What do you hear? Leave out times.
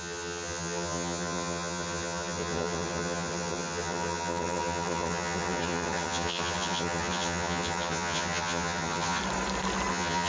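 Coffee machine brewing into a mug: a steady mechanical hum with a rising whine as it starts, coffee streaming in.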